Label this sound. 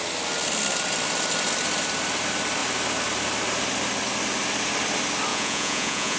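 car engine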